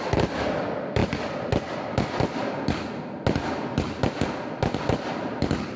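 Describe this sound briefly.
Fireworks display.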